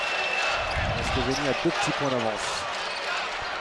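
Arena crowd murmur with a basketball bouncing on the hardwood court during live play, and a faint voice about one and a half seconds in.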